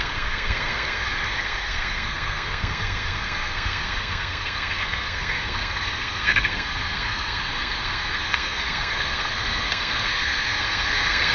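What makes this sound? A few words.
river rapids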